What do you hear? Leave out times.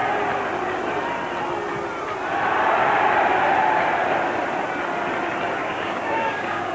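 Football stadium crowd noise.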